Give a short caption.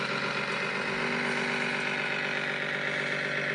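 Simulated diesel truck engine sound from an RC cab-over truck's sound module, idling and running steadily.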